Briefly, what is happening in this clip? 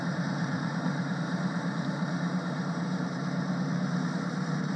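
An engine idling steadily, a constant low hum with no change in speed.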